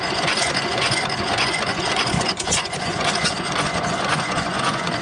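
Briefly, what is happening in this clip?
Horizontal Armstrong Quam hit-and-miss gas engine running: its gear-driven valve gear clatters steadily, with sharp knocks at irregular intervals.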